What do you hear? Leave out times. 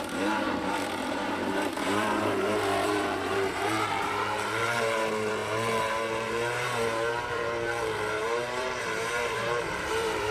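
Gasoline-engined RC aerobatic plane's engine and propeller.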